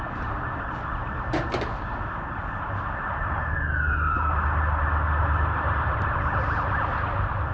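An emergency-vehicle siren wails over a steady rushing noise, its tone falling about halfway through. A low hum comes in around the same point.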